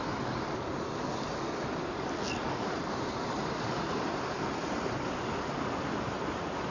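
Shallow creek water rushing over a rocky riffle, a steady even wash close to the microphone.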